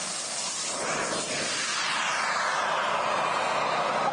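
XL Boomerang model jet's small turbine engine at take-off power, a loud steady hissing whine as the model rolls and climbs out. Its pitch sweeps up and down as it passes, about one and a half seconds in.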